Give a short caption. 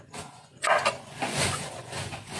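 Kitchen utensils and dishes clattering.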